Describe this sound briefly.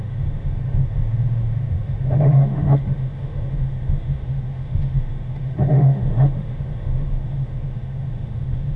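Car driving on wet pavement, heard from inside the cabin: a steady low rumble of engine and tyres.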